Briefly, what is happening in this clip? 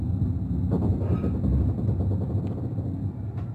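VR Intercity train running along the track, heard inside the passenger carriage.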